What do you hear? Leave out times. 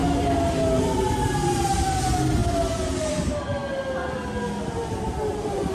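Nankai 7100 series electric train pulling away.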